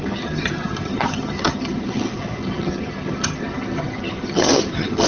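Eating pho: a few sharp clicks of chopsticks and a plastic spoon against the plastic takeout container, then two short slurps near the end.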